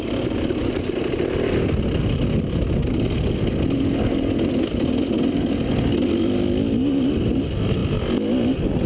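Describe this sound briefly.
KTM dirt bike engine heard on board while riding a trail, its pitch rising and falling over and over as the throttle is opened and eased off, over a heavy low rumble.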